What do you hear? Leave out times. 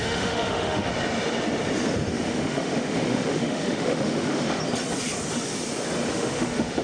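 A Class 66 diesel locomotive, with its two-stroke V12 engine, passes and hauls a long rake of PCA tank wagons by. The wheels make a rhythmic clickety-clack over the rail joints, with some squealing.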